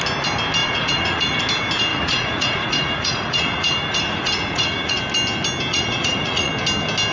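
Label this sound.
crossing bell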